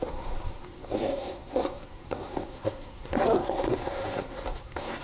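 Ribbon being untied and pulled loose from a cardboard gift box: a run of short rustles and light scrapes as the box is handled, the loudest about three seconds in.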